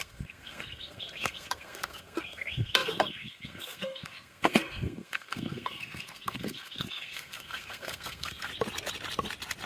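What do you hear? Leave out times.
Wooden pestle knocking and scraping in an earthenware grinding bowl in quick irregular strokes as a paste is ground, with birds chirping in the background.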